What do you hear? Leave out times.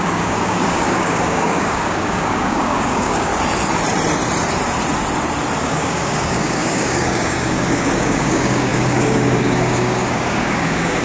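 Steady road traffic on the boulevard alongside: vehicles passing.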